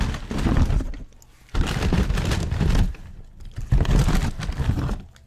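Loud crunching of a crisp fried Quesalupa shell being chewed close to the microphone, in three bursts about a second apart.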